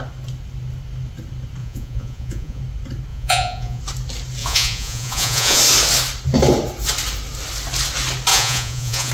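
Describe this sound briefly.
Scattered workshop handling noises.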